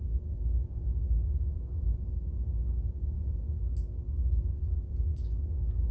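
Steady low room rumble with a faint constant hum, and a couple of faint ticks in the second half.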